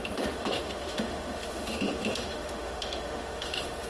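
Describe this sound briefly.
Sharp clicks and knocks of a plastic distributor cap, with spark plug wires attached, being handled and seated on the distributor.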